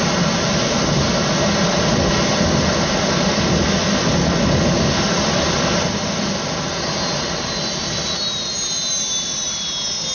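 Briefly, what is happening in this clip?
Green Mamba jet car's jet engine running with a loud, steady rush.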